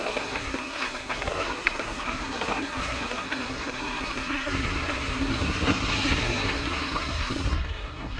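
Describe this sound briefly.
Wind buffeting the camera microphone, a loud low rumble.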